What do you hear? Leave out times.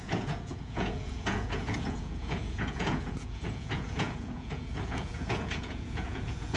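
Sany SY215C crawler excavator working: its diesel engine and hydraulics run steadily, with frequent clanks and scrapes as the bucket grades a slope of dirt and stones.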